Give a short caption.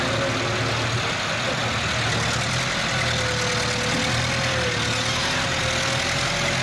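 Diesel farm tractor engines, including a Massey Ferguson 385, running steadily under load as the tractors drag rear scraper blades through loose soil.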